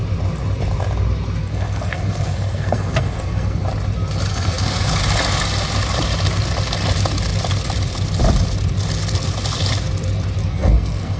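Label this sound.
concrete spreading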